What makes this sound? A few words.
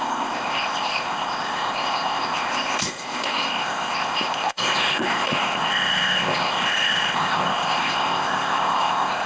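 air rifle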